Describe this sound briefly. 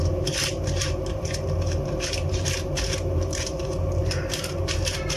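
Plastic bag sheet crinkling and rustling under an oiled palm pressing stuffed dough flat on it, in many short irregular crackles. A low steady hum runs underneath.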